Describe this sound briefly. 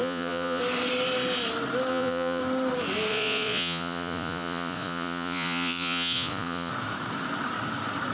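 Motor-driven grinding wheel running steadily while a steel scissor blade is pressed against it in short strokes.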